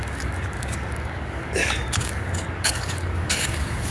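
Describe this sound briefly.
Metal digging tool scraping and chopping into gravelly rubble soil, about nine irregular strokes, over a steady low hum.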